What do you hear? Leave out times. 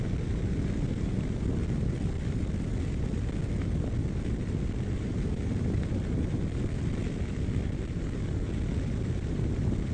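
Honda NC700X motorcycle's parallel-twin engine running at a steady cruise under a heavy, constant rush of wind over the microphone.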